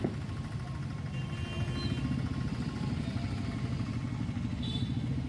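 Steady low rumble of a vehicle engine running nearby, with a few brief faint high tones over it.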